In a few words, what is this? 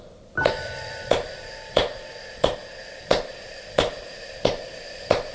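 hand claps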